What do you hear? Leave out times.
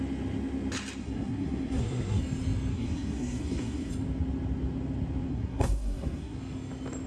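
A workshop machine motor humming steadily, with a handful of sharp metal knocks and clinks scattered through it.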